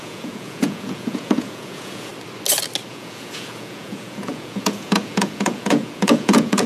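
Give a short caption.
Hand trigger spray bottle spritzing soapy slip solution onto a headlight.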